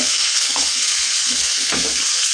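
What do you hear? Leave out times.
Sliced onions sizzling in hot oil in a nonstick kadhai, stirred with a wooden spatula that knocks and scrapes against the pan.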